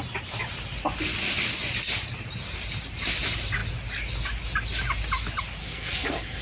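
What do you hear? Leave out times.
Chickens clucking on and off in short scattered calls, over a steady background of fine high chirping ticks.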